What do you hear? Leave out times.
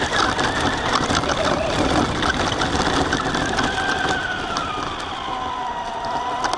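Traxxas Slash RC truck's electric drive motor and gears whining under throttle, over the rattle of its tyres on pavement and grass.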